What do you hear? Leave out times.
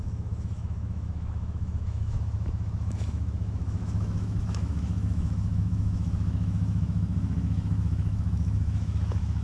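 Wind buffeting the microphone.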